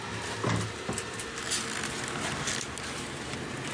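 Steady background hum with one short knock a little under a second in.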